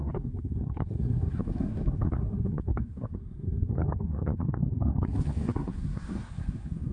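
Wind buffeting the microphone throughout, a heavy rumble with gusty crackle. From about five seconds in, a brighter hiss of small waves washing up the sand lasts a couple of seconds.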